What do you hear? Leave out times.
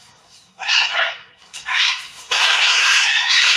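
Blue-and-gold macaws squawking loudly in a fight.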